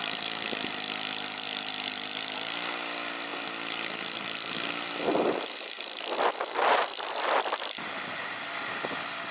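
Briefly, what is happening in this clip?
Two-stage gas snowblower engine running steadily while clearing a sidewalk, its pitch dipping and recovering several times.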